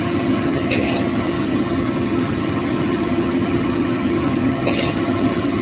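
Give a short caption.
A metal spatula scraping and clinking against a wok and a ceramic plate while a sauced stir-fry is scooped out and served, with several sharp scrapes spread through. A steady hum runs underneath.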